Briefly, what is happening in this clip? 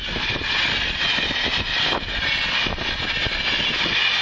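An electric passenger train passes close by at low speed: the EU07A locomotive goes by.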